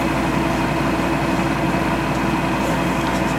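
Steady background hum, with a few faint clicks near the end as the top tarot card is slid off the deck.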